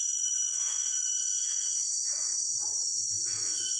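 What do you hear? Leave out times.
Tropical rainforest insect chorus: a steady high-pitched buzz throughout.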